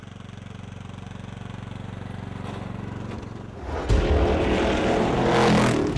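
Riding lawn mower's engine running at a steady pitch, growing louder as it approaches. About three and a half seconds in, a much louder engine sound cuts in suddenly.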